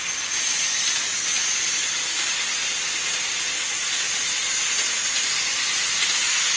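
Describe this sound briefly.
Hornby OO-gauge 0-4-0 tank locomotive running light at a steady speed around a plastic train-set oval: a steady whirr and hiss of its small electric motor and wheels on the rails, with a thin high whine over it.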